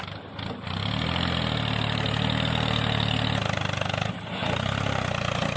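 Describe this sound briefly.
Diesel tractor engine running at a steady chug, breaking off briefly a few times.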